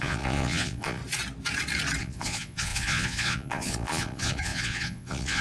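A black spoon stirring and scraping a wet spice-and-vinegar paste around a clay pot: a continuous run of scrapes with occasional sharper knocks against the pot.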